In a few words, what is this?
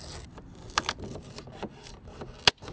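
frying pan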